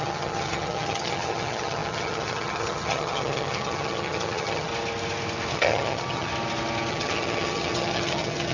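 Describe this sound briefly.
Hydraulic power pack of an Enerpat AMB T250 250-tonne, three-ram mattress-spring baler running: a steady mechanical hum and whine of several held tones.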